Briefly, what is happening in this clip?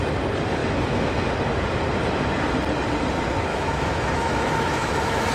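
Freight train cars rolling past with a steady clatter of wheels on the rails.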